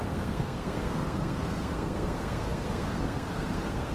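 Steady, loud rush of wind buffeting the camera microphone while riding an electric motorbike at speed on mode 3, covering any motor or tyre sound.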